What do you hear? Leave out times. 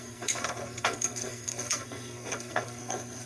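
Oyster shells clacking against each other and a metal baking tray as a hand shifts them.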